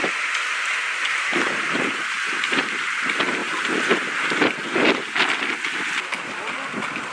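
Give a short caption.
Wind buffeting an outdoor camera microphone in short gusts.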